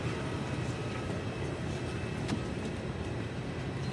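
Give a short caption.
Steady jet aircraft whine on the airport apron, several held tones over a loud rush.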